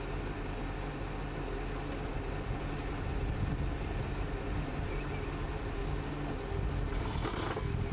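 Mercruiser sterndrive engine idling steadily, with a short clunky noise about seven seconds in as the shift lever is worked into gear, which the owner takes for the Alpha One outdrive not going into gear all the way.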